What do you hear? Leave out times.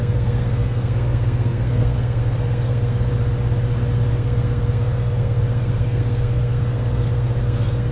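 Steady low hum of room noise: a constant low drone with a fainter steady tone above it and a light hiss.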